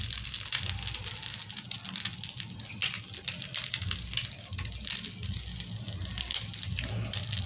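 Egg-dipped potato cutlets shallow-frying in hot oil in a pan: a steady sizzle with frequent sharp crackles and pops.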